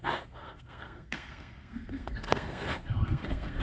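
A short breathy laugh and breathing, with two sharp knocks a little over a second apart as ground balls are fielded with a lightweight Wilson A450 baseball glove.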